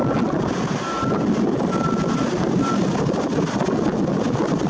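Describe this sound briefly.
Wind buffeting the camera's built-in microphone in a steady rushing noise, with sea surf beneath it.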